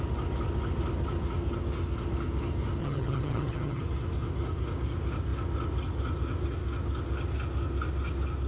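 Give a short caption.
Diesel-electric locomotive of Pakistan Railways' PHA-20 class running with a steady low engine rumble as it hauls a train of oil tank wagons past, the sound fading gradually as the locomotive moves away and the tank wagons roll by.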